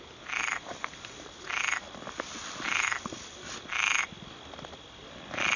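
A frog croaking repeatedly: six short calls at a steady pace, about one a second.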